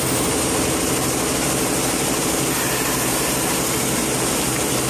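Brush-filament cutting machine running: a steady, loud mechanical hum with a fast, even chatter.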